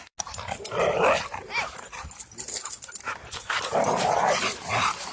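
Dogs growling and barking while play-wrestling right at the microphone, loudest about a second in and again around four seconds in.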